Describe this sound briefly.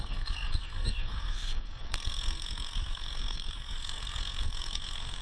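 Kubota M6040SU tractor's diesel engine running steadily under load as it pulls a disc plough through dry soil.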